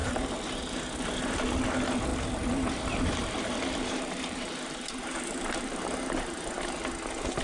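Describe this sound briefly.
Mountain bike riding along a dirt singletrack: tyres rolling on dirt and the bike rattling, with a steady low hum throughout.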